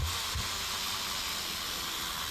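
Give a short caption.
A few light clicks and knocks.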